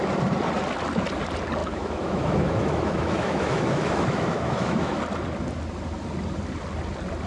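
Sea waves breaking and washing over the rocks and stones of the shoreline: a steady, loud rush of surf that eases a little after about five seconds.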